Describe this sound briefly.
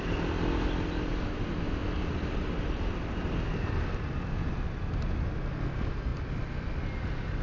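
Motorcycle engine running while riding, its pitch rising and falling with the throttle, over a steady low rumble of wind and road noise on a helmet-mounted microphone.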